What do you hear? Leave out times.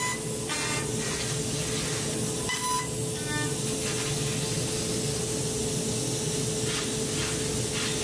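12 kW fiber laser cutting machine cutting 12 mm carbon steel plate: a steady hissing of the cut and gas jet over a steady hum.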